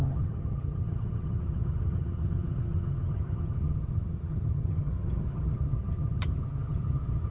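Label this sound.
truck engine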